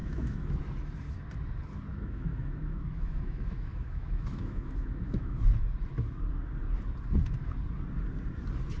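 Peugeot e-208 electric car rolling along, with no engine sound: a steady low tyre-and-road rumble and scattered light knocks and rattles.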